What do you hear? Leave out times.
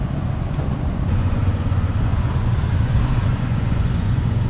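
Road traffic of motorbikes and cars on a city street, heard from a moving bicycle, with a steady low rumble.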